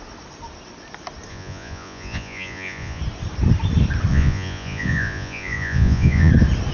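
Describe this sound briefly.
Birds chirping here and there over a steady high insect drone.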